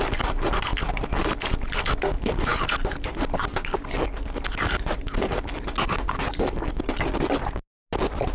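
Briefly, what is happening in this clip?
Close-up crunching and chewing of chocolate Oreo O's cereal in milk, with the spoon scraping against the tray.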